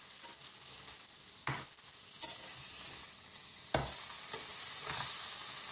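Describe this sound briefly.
Beef burger patties sizzling steadily in a hot non-stick frying pan, with a few sharp taps and scrapes of a spatula on the pan.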